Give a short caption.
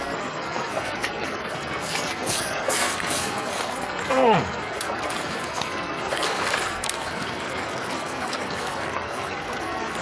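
Shallow rocky creek running, a steady rush of water over stones, with scattered splashes of wading feet.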